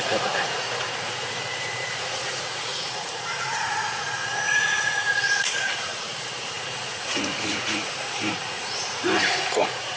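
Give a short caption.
Tropical forest ambience: a steady hum of insects with short, high bird chirps repeating, and a few sharp clicks.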